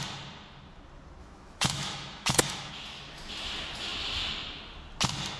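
Krytac airsoft electric assault rifle firing single shots, each a sharp snap: one near the start, one about one and a half seconds in, a quick pair soon after and one more near the end. A steady hiss runs for about a second and a half a little past the middle.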